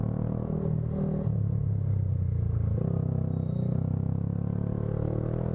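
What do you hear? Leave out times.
Yamaha R15's single-cylinder engine heard from the rider's seat, its revs repeatedly rising and falling as it accelerates, shifts and slows.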